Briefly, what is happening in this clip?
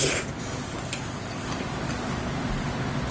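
A man slurping spicy cold noodles (bibim-guksu) off chopsticks: a short slurp.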